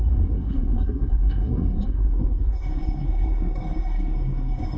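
A car driving slowly, heard from inside the cabin: a steady low rumble of engine and road noise. About two seconds in, a steady high-pitched tone joins it and holds.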